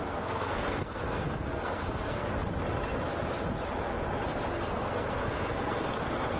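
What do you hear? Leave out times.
Motorcycle riding along a rough gravel dirt road: engine running steadily under a dense rush of wind on the microphone and tyre noise.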